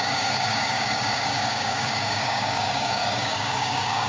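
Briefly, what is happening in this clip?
Handheld hair dryer running steadily, blowing air into a dog's thick fur; the steady rush shifts a little in tone as the nozzle is moved over the coat.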